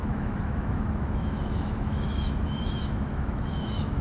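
Several short bird calls, each a brief chirp, start about one and a half seconds in over a steady low background rumble.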